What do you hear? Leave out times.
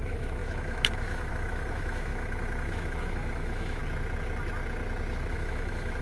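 Mercedes-Benz Citaro city bus engine idling steadily while the bus stands at a stop.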